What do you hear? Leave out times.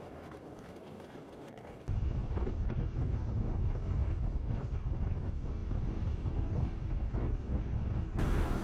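Onboard sound of a motorcycle on the road.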